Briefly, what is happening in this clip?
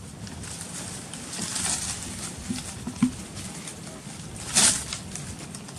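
Monkeys moving on a branch among leaves: soft rustling with scattered light clicks and taps, a few short low sounds, and brief louder rustles.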